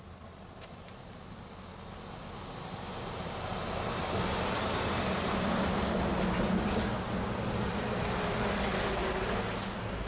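A vehicle passing on the road, its engine and tyre noise growing louder to a peak about halfway through and then fading away.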